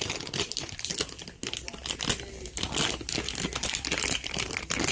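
A thin plastic packaging bag crinkling and crumpling as it is pulled and handled, in quick irregular crackles.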